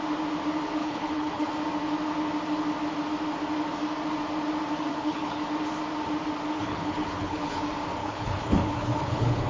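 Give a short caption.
Electric tram.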